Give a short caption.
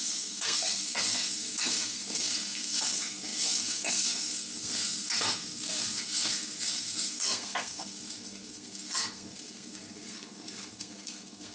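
Metal spoon stirring and scraping grated coconut and whole spices in a stainless steel pot over a raised gas flame, with a light sizzle of coconut oil underneath: the roasting stage where the coconut is browned for the masala.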